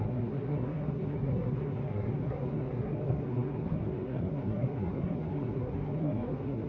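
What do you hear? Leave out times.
Steady cabin noise of a Boeing 757-200 on approach, heard from a window seat beside the engine: the hum of its Pratt & Whitney PW2037 turbofan blended with airflow noise and a steady low tone.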